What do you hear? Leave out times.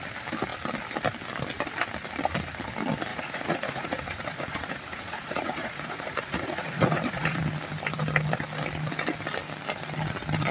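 Steady rain falling, heard as a dense crackling patter of drops.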